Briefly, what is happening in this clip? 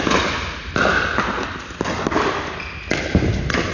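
Pickleball rally: paddles striking a hard plastic pickleball, several sharp pops in quick succession, echoing in a large indoor hall.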